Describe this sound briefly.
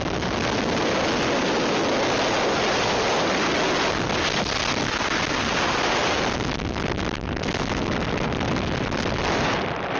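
Skydiving airflow blasting the camera's microphone.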